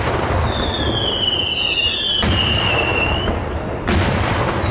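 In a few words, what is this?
fireworks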